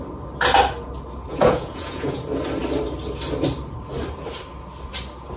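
Washing up by hand at a kitchen sink: water splashing and dishes clattering, with two loud knocks about a second and a second in.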